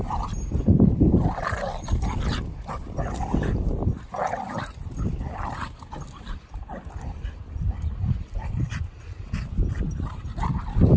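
Doberman and Staffordshire bull terrier play-fighting, with intermittent dog vocalisations over an uneven low rumble.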